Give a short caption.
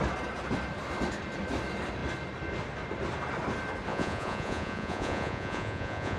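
Loaded covered hopper cars of a freight train rolling past at close range, a steady rumble with the wheels clacking and knocking over the rail joints. A thin steady high tone runs over the rumble.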